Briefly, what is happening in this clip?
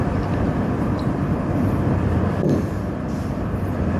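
A lever espresso machine hissing loudly.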